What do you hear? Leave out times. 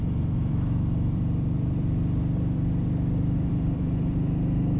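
Harley-Davidson Fat Boy Lo V-twin engine running under way at cruising speed, with a steady, loud exhaust note.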